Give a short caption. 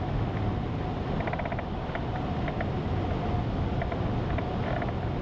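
Steady rush of wind over a microlight trike and the microphone while it glides with the engine shut off and the propeller stopped, with a steady whistling tone running through it.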